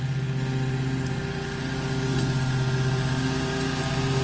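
Wright 36-inch stand-on mower's engine running steadily at cutting speed while mowing tall wet grass, getting louder as the mower comes closer.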